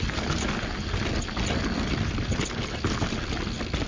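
Mountain bike rolling fast down a dirt and rock singletrack: tyres on the trail and a steady run of small rattles and knocks from the bike.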